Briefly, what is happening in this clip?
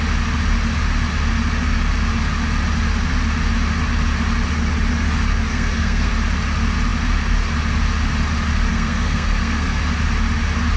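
Light propeller aircraft's piston engine running steadily in cruise, a constant low drone with airflow noise over it and no change in power.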